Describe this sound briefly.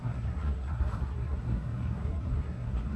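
Steady low rumble and hum of a homemade wood gasifier boiler running, with its combustion-air blower going and the wood fire burning in the firebox.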